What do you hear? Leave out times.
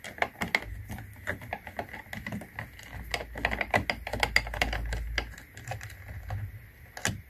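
Small clicks and taps as a hand tool turns out the two turn-signal screws and hands handle the plastic housing of a VW Rabbit side mirror.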